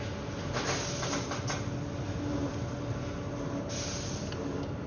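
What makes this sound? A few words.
pneumatic machine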